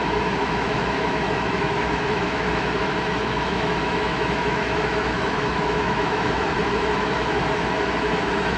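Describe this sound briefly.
Newag Griffin EU160 electric locomotive standing at the platform, its blowers and electrical equipment running with a steady hum and a few held tones.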